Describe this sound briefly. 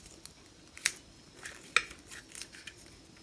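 Scattered clicks, scrapes and rustles of hands working wires and insulating tape in a water pump motor's terminal box.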